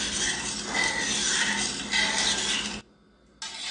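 Metal spoon stirring a cold mix of crystal sugar and water in a stainless steel pot, the spoon scraping the undissolved sugar against the pot. The stirring breaks off for about half a second some two and a half seconds in, then goes on.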